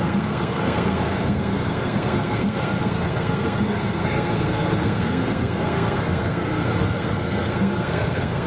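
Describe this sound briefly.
A motor vehicle's engine running steadily, with road noise and indistinct voices.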